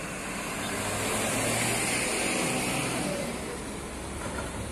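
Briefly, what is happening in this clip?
Road traffic with trucks driving past, their diesel engines running under tyre noise, and a vehicle horn sounding at times.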